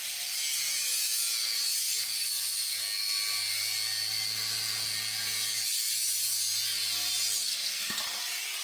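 Electric angle grinder cutting through the steel wall of an old propane tank: a steady high motor whine over the disc grinding on metal. Near the end the cut lets up and the sound drops, with a couple of sharp clicks.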